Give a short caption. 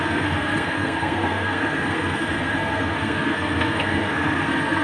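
Chicken and jackfruit simmering in sauce in a stainless steel wok over a steady hum.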